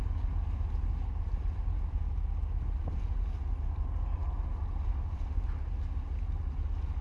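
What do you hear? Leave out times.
Steady wind rumble on the microphone over the wash of the sea at a breakwater, with the low, distant running of a large container ship heading out.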